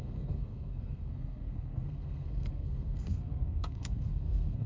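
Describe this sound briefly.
Steady low rumble of a car driving on a wet road, heard from inside the cabin, with a few light clicks.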